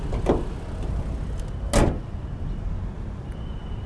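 A steady low rumble, with a short knock about half a second in and a louder single thump about two seconds in.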